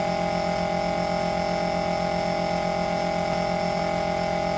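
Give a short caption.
Steady hum made of several fixed tones, unchanging throughout.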